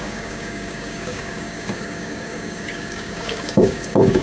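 A hand mixing flour and water into a soft, wet dough in a glass bowl, faint and quiet. Near the end come two short, loud knocks about half a second apart.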